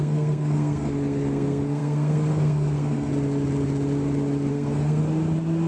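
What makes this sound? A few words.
snowmobile engine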